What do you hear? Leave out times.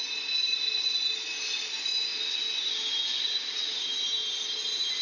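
E4 series double-decker Shinkansen moving slowly along the platform, with several high, steady squealing tones over the rolling noise.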